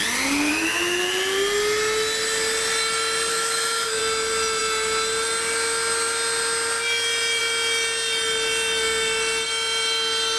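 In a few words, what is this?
sandpaper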